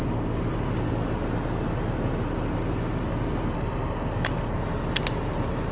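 Car engine idling, heard from inside the stopped car's cabin as a steady low hum, with a few faint clicks about four and five seconds in.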